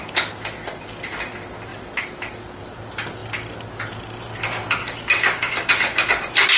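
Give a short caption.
Light, irregular metallic clicks and ticks as the connecting-rod cap nuts of a Ford 390 FE V8 are threaded on by hand against the rod cap.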